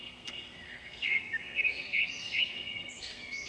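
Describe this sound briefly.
Birds calling and chirping.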